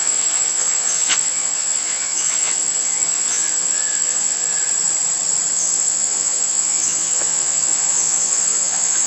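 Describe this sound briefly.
Insects droning steadily in a high, unbroken pitch.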